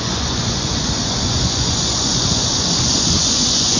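Outdoor ambience with wind rumbling irregularly on the microphone and a steady high hiss that grows slightly louder near the end.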